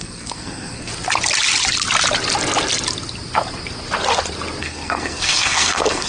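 Water splashing and sloshing in shallow water at the bank, in two spells: one starting about a second in, another near the end.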